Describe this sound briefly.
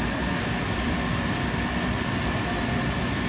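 Steady drone of a commercial kitchen's ventilation: a low rumble with a faint steady hum.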